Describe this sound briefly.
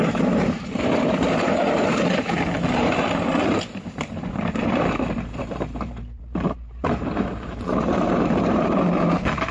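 Home-built track-driven remote-control snow plow running, its electric drive motors whirring and tracks and blade scraping through snow.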